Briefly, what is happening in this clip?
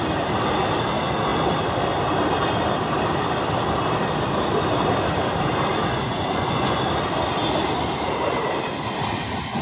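Long freight train of open wagons rolling past at close range: a loud, steady rumble and clatter of wheels on rail.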